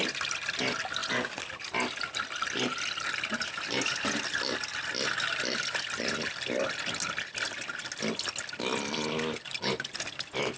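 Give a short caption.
Wet squelching and squishing as a plastic-covered hand squeezes fermented fish in a wire-mesh strainer, pressing out the fish amino acid liquid, in many short irregular squeezes.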